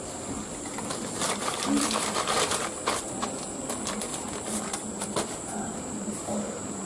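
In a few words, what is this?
plastic bag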